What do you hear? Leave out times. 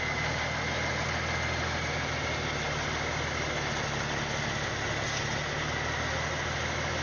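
Cummins six-cylinder turbo diesel engine of a 1982 Oshkosh P23236 dump truck idling steadily, with a steady high whine over it, while the hydraulics work the underbody grader blade.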